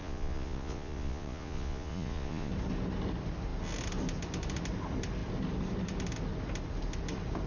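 Dry-erase marker writing on a whiteboard, starting about halfway through: one longer stroke, then a quick run of short strokes and taps. A steady low room hum runs underneath.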